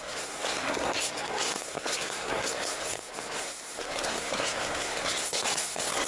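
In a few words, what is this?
wind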